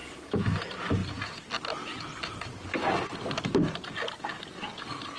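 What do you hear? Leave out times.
Hooked peacock bass splashing and thrashing at the water's surface beside the boat.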